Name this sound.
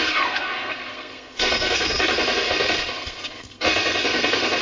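machine gun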